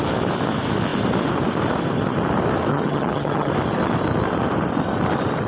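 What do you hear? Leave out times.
Wind buffeting the microphone of a phone held up on a moving motorcycle, a steady loud rushing noise with the bike's road and engine noise mixed under it.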